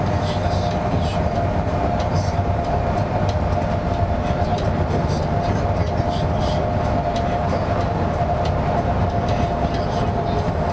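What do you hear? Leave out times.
Cabin noise of a LiAZ-5292 city bus cruising at highway speed: a steady drone of engine and tyres with a steady whine over it and faint light rattles now and then.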